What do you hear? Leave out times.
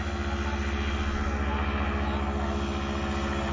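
Powered paraglider's paramotor engine and propeller droning in flight overhead.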